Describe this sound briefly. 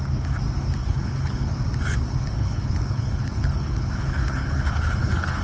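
Breath blown steadily into a tinder bundle of shredded bark to bring an ember up to flame.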